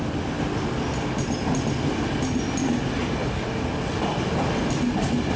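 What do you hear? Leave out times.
Passenger coaches of a departing express train rolling past on the track, wheels clicking over rail joints with some high squeals.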